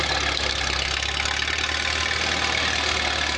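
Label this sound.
tractor engine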